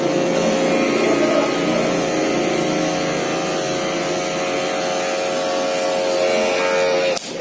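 Electric hair clipper running steadily, then switched off suddenly about seven seconds in, followed by a few faint clicks.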